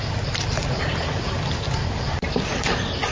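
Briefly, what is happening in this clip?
Gibbons pulling at and eating leafy stems close to the microphone.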